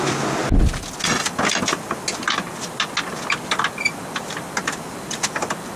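A low thump about half a second in, then a run of light metal clicks and clinks, quick at first and sparser later, from a tubular steel Panhard bar being handled and fitted against the car's frame and axle. Before the thump, a steady shop hum.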